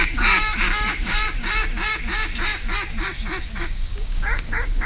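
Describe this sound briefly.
Ducks quacking.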